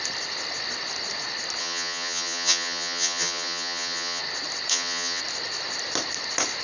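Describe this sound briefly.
A steady, high-pitched chorus of night insects chirring without a break, with a scattering of sharp clicks.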